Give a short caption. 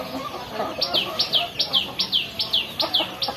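A flock of chickens, roosters among them, clucking and calling.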